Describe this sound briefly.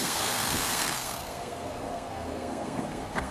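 Cordless electric ratchet running a Torx T30 bolt out, in two runs.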